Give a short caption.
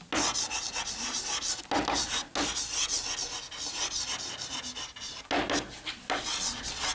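Chalk writing on a chalkboard: faint scratching strokes, broken by several sharp taps as the chalk meets the board.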